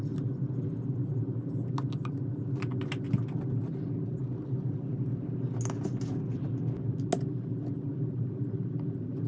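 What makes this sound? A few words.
tableware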